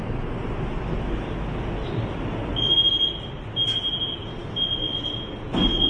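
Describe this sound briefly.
Door-closing warning beeps of a CSR Zhuzhou 'AMY' light rail train.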